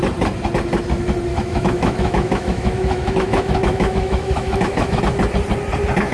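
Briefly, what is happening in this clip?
Tobu 200 series limited-express electric train passing close by: wheels clicking over rail joints in quick succession under a steady whine that rises slightly in pitch.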